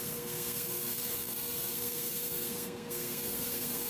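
Harder & Steenbeck Grafo T1 airbrush with a 0.15 mm nozzle spraying paint, a steady hiss of air that breaks off briefly about three seconds in. A steady hum runs underneath.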